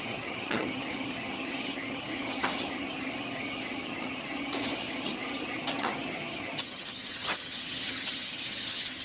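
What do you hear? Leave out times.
Compressed-air paint spray gun hissing as it sprays paint onto a boat hull.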